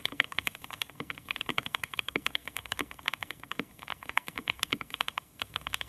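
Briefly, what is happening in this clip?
Continuous fast typing on a Satisfaction 75 custom mechanical keyboard with Everglide Aqua King V3 linear switches, an FR4 plate and cherry-profile ABS keycaps, foam- and tape-modded: a dense run of clacking keystrokes with a few short breaks.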